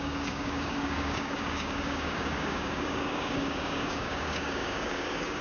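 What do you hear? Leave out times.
Irish Rail 29000 class diesel multiple unit's underfloor engines running steadily at the platform.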